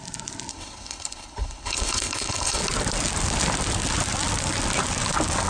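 Dry grass and brush burning in a wildfire, crackling and popping. It starts suddenly about one and a half seconds in with a quick run of sharp pops, then settles into a steady crackle and hiss.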